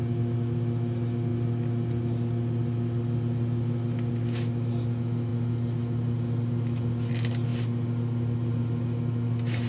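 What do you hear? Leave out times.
A small screwdriver scraping and ticking against packed casting sand and the steel frame of a sand-casting flask, in scattered short scrapes and clicks.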